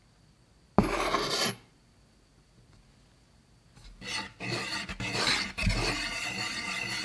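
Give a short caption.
Flour scraped with a spoon.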